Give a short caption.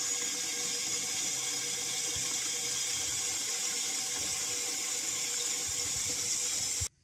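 A newly fitted brass ballcock (float valve) with a blue plastic float, running full bore as mains water rushes through it into the toilet cistern.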